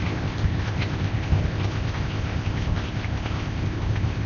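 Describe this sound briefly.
Rain falling: a steady hiss with scattered ticks of individual drops.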